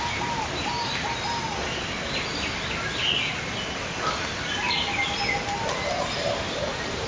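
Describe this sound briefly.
Several birds chirping and whistling with short, scattered calls.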